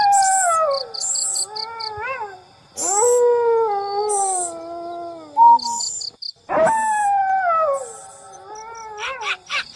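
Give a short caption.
Night animal sounds.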